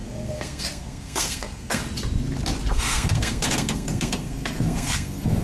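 A Polytron refrigerator being opened and handled: a scatter of clicks and knocks from its door and the freezer compartment, over the steady low hum of the running compressor.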